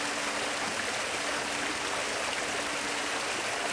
Orléans, fontaine Place d'Arc (bas gauche)
Fontaine en escalier à Place d'Arc, Orléans (45-France)
(bas gauche)